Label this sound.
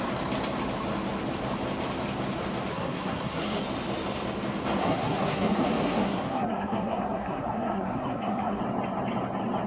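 train engine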